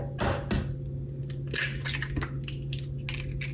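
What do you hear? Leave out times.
Eggs cracked by hand against the rim of a plastic container: sharp taps in short groups of two or three, with softer clicks of shell and plastic between.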